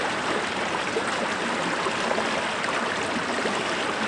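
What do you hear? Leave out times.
Shallow rocky stream rushing over a small cascade between boulders: a steady, even rush and splash of flowing water.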